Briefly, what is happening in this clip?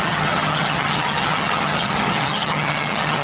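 Passenger coaches of a diesel-hauled train rolling slowly past, with a steady low rumble.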